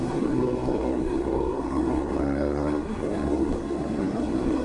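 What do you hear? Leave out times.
Motorcycle engine accelerating hard through the gears.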